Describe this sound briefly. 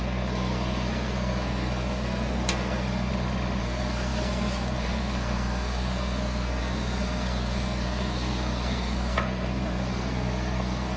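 Kubota U25 mini excavator's diesel engine running steadily while the boom, bucket and thumb work a brush pile, with a few sharp clicks.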